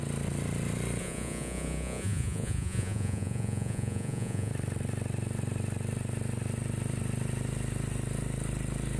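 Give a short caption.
Engine of the vehicle carrying the camera running steadily as it drives along a street, with a continuous low hum and road noise.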